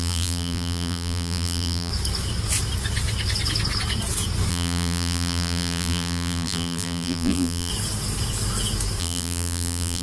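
Insects chirping in fast repeated pulses over a steady low rumble, with a few sharp clicks and a short knock about seven and a half seconds in.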